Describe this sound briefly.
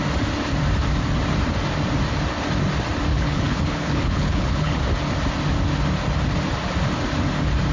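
Motorboat engine running steadily at speed while towing a tube, with a low steady hum under the rush of wake water and wind buffeting the microphone.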